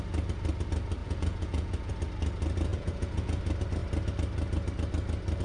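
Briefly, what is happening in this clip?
Case 1816C skid steer's gasoline engine running steadily with a fast, even beat, freshly started on booster cables.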